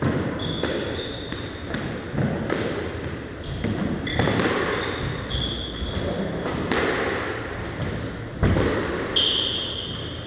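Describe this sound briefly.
Squash rally.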